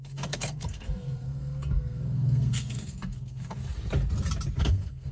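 Keys jangling and clicking as they are handled, a run of short metallic clicks over a low steady hum.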